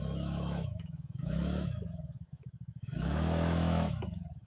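Scooter engine idling, with two blips of the throttle, the second one longer and louder, as the scooter is being parked.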